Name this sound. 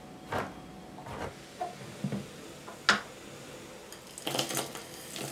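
knife chopping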